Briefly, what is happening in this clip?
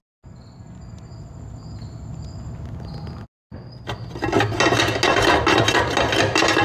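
Crickets chirping in a steady pulsing rhythm over a low hum.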